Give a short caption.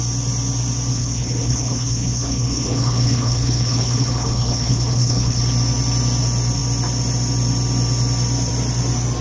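Steady machine hum with a thin high whine from a Dimension RxL clinical chemistry analyzer's fans and motors running.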